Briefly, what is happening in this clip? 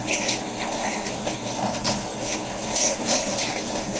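Irregular light clicks and taps as a miniature pinscher plays with a dangling cat toy: its claws skittering on a hardwood floor and the toy knocking against a door.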